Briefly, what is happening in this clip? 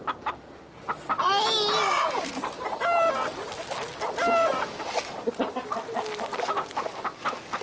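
A flock of chickens clucking.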